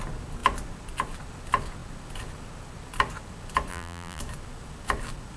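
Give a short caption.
Kitchen knife chopping green bell pepper on a wooden cutting board.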